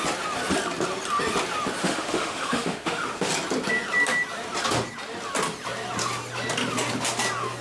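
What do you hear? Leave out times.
Toy humanoid robot's small geared motors whirring and clicking as it walks and swings its arms.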